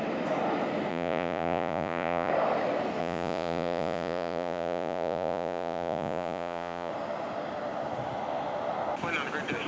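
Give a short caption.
Jet aircraft engines at an airport.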